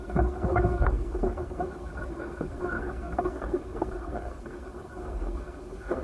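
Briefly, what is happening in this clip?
A-Class catamaran sailing in light wind: water lapping at the hulls under a low rumble and a faint steady hum, with irregular knocks and creaks from the boat.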